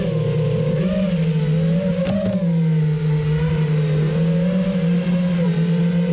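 FPV racing quadcopter's T-Motor F60 Pro V2 2700kv brushless motors and propellers whining in flight, the pitch wavering a little with throttle changes, heard from the camera on board.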